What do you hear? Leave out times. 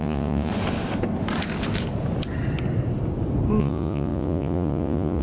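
Truck driving on a snowy road, heard from inside the cab: a steady low rumble of engine and tyres.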